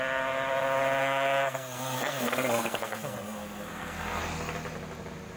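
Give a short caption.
Yamaha RX-King 135 cc two-stroke single with an open bobokan exhaust, accelerating hard past.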